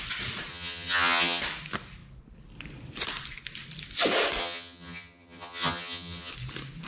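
Masking paper and masking tape crinkling and crunching as they are wrapped and pressed around a bike frame tube. There are two loud bursts, about a second in and about four seconds in, with small clicks and rustles between them.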